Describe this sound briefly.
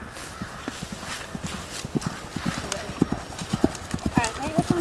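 Hoofbeats of a cantering horse on grass, a run of dull thuds.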